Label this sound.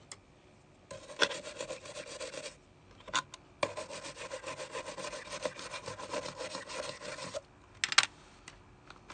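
brush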